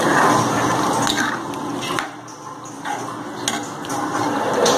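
A perforated metal ladle stirs a thin chicken curry in a pan, the liquid sloshing. The ladle knocks against the pan a few times, the sharpest clink about two seconds in.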